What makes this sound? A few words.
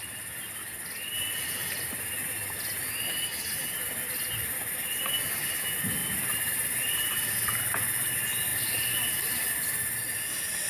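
cicada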